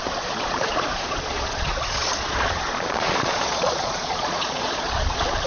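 Shallow creek water running over a gravel riffle: a faint, steady rush. A brief rustle comes at the very start.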